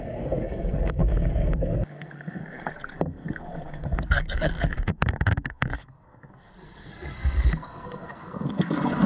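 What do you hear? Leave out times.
Underwater sound of a scuba diver descending.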